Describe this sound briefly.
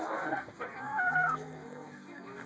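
Domestic chickens clucking and calling.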